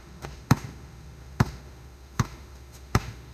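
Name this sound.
thuds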